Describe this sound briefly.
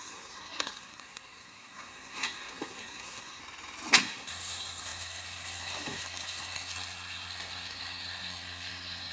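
Farm tractor's diesel engine running.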